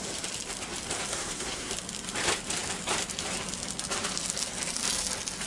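Hamburger patties sizzling in a frying pan on a canister camp stove: a steady, crackling fry.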